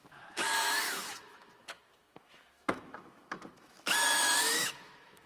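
Cordless drill driving screws to fix a large climbing hold to a plywood wall: two runs of about a second each, each rising quickly to a steady whine. Small clicks of handling come between them.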